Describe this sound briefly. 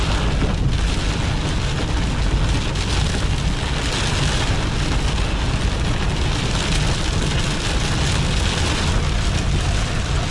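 Heavy rain hitting a moving car, heard from inside the cabin, over the steady noise of the car driving on a wet road.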